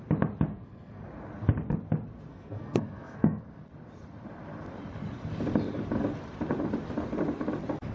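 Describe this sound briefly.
Fireworks display.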